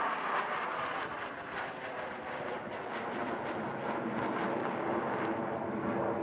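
A formation of six Navy F/A-18 Hornet jets, each with twin turbofan engines, flying away overhead, heard as steady, loud jet noise.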